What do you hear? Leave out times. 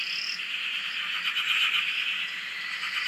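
A chorus of many frogs calling at once: a dense, fast-pulsing trill that swells and eases.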